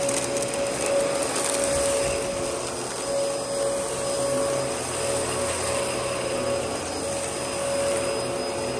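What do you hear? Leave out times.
Dyson DC14 upright vacuum cleaner running with a steady motor whine, its loudness swelling and easing slightly.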